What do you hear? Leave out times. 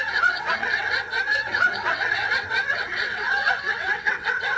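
Several people laughing hard and without pause, a dense stretch of snickering and chuckling.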